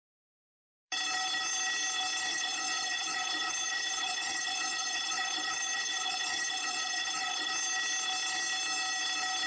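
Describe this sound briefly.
Electric fire alarm bell ringing continuously, a bright metallic ring of several steady tones.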